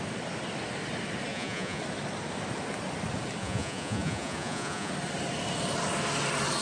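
A motorbike approaching along a wet road, its engine and tyre hiss growing louder over the last two seconds, over a steady rush of outdoor noise.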